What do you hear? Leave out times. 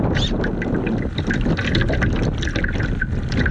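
Water rushing and slapping irregularly against the hull of a radio-controlled Laser model yacht sailing through choppy water, with wind buffeting a microphone on its deck.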